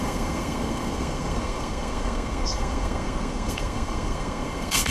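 A steady low rumble as a flock of sheep runs across grass. About four and a half seconds in comes one loud, sharp chop of a hand blade into a hedge stem.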